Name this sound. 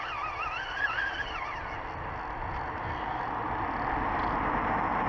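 fishing reel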